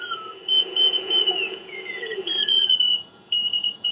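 Icom IC-705 transceiver's receiver audio while tuning across the 20-metre CW band: Morse code signals as high beeping tones broken into short dots and dashes, their pitch sliding downward as the dial is turned past them.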